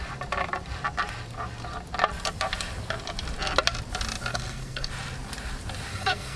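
Irregular crackling and sizzling of a whole pig roasting on a spit over charcoal, its glaze and fat spitting on the hot skin and coals as it is brushed on.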